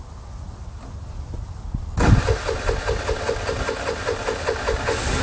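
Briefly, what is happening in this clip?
A motor engine running in two spells, each starting and cutting off abruptly.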